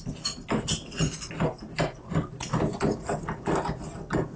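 Old fixed shower head being unscrewed by hand from the metal shower arm: a run of faint, irregular clicks and ticks from the threaded fitting and the head turning, a few a second, with a slightly louder click near the end.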